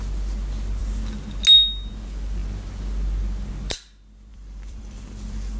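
S.T. Dupont lighter lid snapping open with its bright metallic ping, a ringing click about one and a half seconds in, followed by a second, shorter sharp metal click about two seconds later. A faint steady low hum lies underneath.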